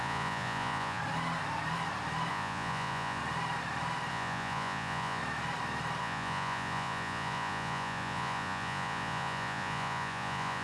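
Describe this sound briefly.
2007 Yamaha FJR1300A's inline-four engine, fitted with an aftermarket exhaust, starts with a brief flare and settles into a steady idle.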